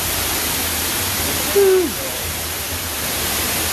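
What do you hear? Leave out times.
Steady rush of running water echoing in a cave.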